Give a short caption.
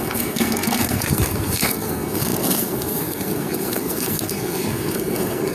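Rustling and crinkling of a nylon cast net and grass as hands pick small fish out of it, with scattered light clicks and crackles.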